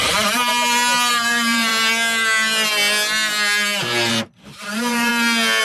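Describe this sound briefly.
Cordless oscillating multi-tool buzzing steadily as its blade cuts into a wooden deck board, in four runs with short stops between; the pitch sags now and then as the blade bites. A sharp click comes just before the first run.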